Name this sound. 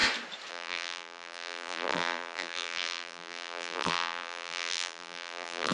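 axe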